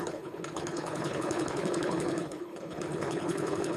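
Electric sewing machine running steadily as it stitches a seam, with a fast, even stitching rhythm. It eases off briefly about two-thirds of the way through, then picks up again.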